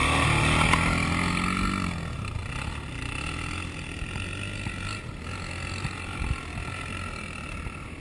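Dirt bike's engine running close by, loudest about half a second in, its pitch dropping off around one and a half seconds in, then fainter and steadier as a motorcycle climbs a distant slope.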